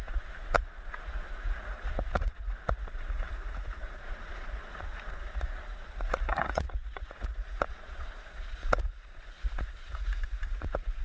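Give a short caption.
Wind buffeting a helmet-mounted camera's microphone and the low rumble of mountain bike tyres on dry dirt singletrack, broken by frequent sharp clicks and knocks as the bike rattles over bumps.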